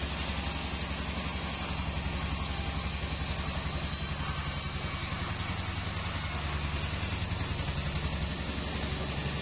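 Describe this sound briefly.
Sawmill band saw and its drive engine running steadily while a log is fed through the blade and sawn lengthwise: a constant low hum under the sawing noise.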